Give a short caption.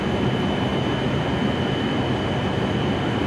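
W7 series Shinkansen train standing at the platform, its onboard equipment giving a steady hum with a high, constant whine.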